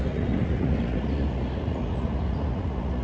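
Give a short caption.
A train passing a crossing: a steady, even low rumble. Short, high, falling bird chirps sound over it now and then.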